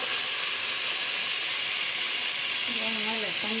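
Hot oil sizzling in a cooking pot with a loud, steady hiss as food fries in it.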